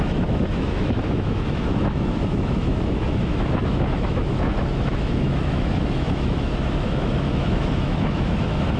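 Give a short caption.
Wind rushing steadily over the microphone of a Honda Rebel 500 riding at road speed, with the bike's parallel-twin engine running underneath at a steady pitch.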